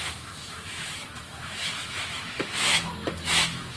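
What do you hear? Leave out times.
Wooden rake pushed and pulled through drying rice grain on a tarpaulin.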